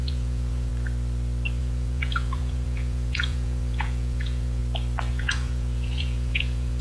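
Close mouth sounds of eating an ice cream bar: scattered small wet smacks and clicks of lips and tongue on the bar, over a steady low hum.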